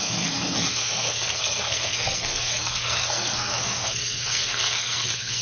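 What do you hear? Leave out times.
Water spraying from a garden hose onto the aluminium fins of a commercial freezer's evaporator coil, a steady hiss and splash, to melt the ice that has built up on the coil.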